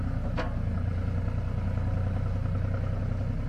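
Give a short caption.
Skid steer loader's engine running steadily as the machine is driven onto a trailer.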